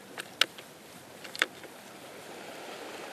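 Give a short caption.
Paintbrush working oil paint onto a painting panel.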